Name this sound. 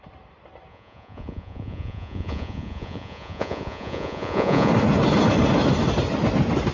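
diesel train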